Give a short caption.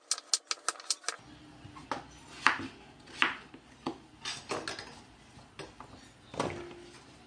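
Metal spoon clicking and scraping against green papaya flesh and the rim of a stainless steel bowl as the seeds are scooped out, in a quick run of sharp clicks.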